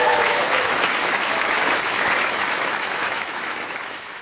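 Theatre audience applauding, steady at first and then fading away over the last second or so.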